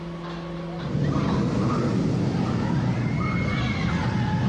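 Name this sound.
roller coaster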